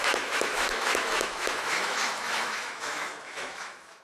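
Applause: a few sharp hand claps close by, about four a second, over scattered clapping that dies away over the next few seconds.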